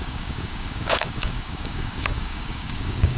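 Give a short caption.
Handling noise: several scattered sharp clicks and light taps.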